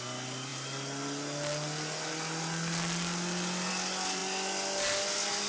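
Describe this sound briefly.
Supercharged Toyota 2TR four-cylinder engine in a 2005 Tacoma making a full-throttle dyno pull, its note rising steadily in pitch as the revs climb.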